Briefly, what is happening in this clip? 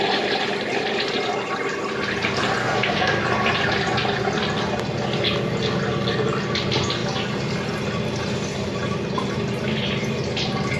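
Urinal flushing.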